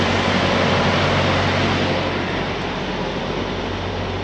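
Semi-truck's diesel engine running, heard from inside the cab as a steady low hum under an even hiss. It eases a little about halfway through.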